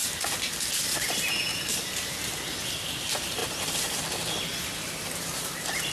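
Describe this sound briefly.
Macaque monkey screeching in two shrill, high-pitched bouts.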